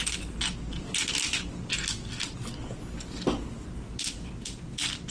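Small plastic building bricks clicking and clattering as fingers pick through a loose pile of pieces and fit them onto a build, in irregular sharp clicks.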